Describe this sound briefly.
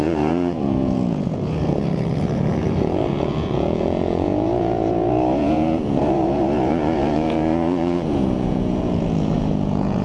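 YCF SP3 pit bike's single-cylinder four-stroke engine heard from an onboard camera while racing, repeatedly revving up and falling off as the rider works the throttle through corners and straights.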